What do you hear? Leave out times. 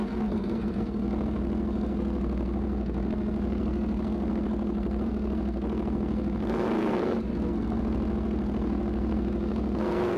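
Aprilia RSV4 Factory's V4 engine through an SC-Project CRT exhaust, loud and close.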